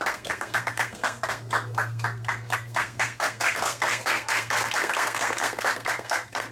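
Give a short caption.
Audience applauding.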